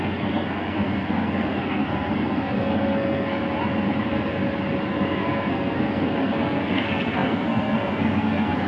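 Tata Hitachi tracked excavator's diesel engine running steadily under load as the machine works its boom and drives down off a low-bed trailer, with a thin steady whine from about two and a half to six and a half seconds in and a few faint knocks near the end.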